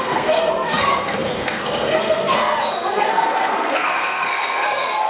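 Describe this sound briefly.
Live basketball play on a hardwood gym floor: sneakers squeaking in short chirps and the ball bouncing, over steady crowd chatter in a large hall.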